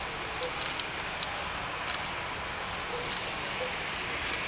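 Steady distant roar of a departing Airbus A380's four jet engines as it climbs away, with scattered faint clicks.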